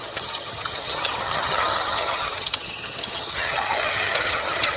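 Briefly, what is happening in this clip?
A large wood-framed building burning fiercely, with many sharp crackles over a steady hiss.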